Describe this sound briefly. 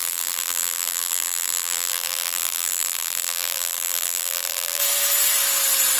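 Handheld electric angle grinder with a 4-inch cup wheel dressing the face of an atta chakki millstone: a steady motor whine over harsh grinding noise.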